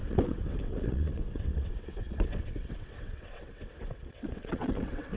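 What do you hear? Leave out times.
Hope HB160 mountain bike ridden fast down a dirt forest trail: steady tyre rumble with the frame and components rattling and knocking over roots and bumps.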